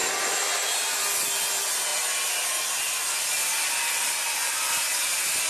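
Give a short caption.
Electric saw cutting through wooden brace lumber.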